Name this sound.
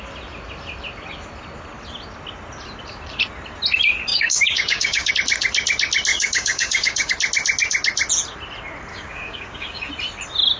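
nightingale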